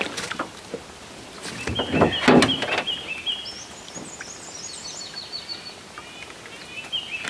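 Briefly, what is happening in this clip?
A bird singing short phrases of quick repeated notes a few times.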